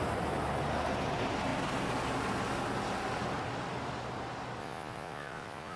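An SUV driving along a paved street, making a steady rush of tyre and engine noise. The sound fades gradually over the second half as it moves away.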